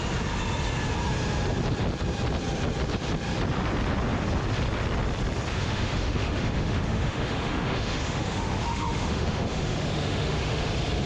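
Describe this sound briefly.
Sodi kart's engine running at speed from an onboard microphone, its revs rising and falling several times through the corners, under heavy wind rush on the microphone.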